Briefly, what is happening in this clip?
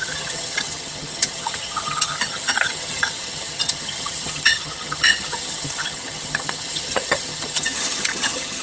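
Turkish tea poured from a metal teapot into tulip-shaped tea glasses, with many sharp clinks and taps of the glasses on a stone ledge.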